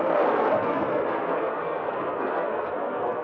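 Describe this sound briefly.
Military fast jet flying past.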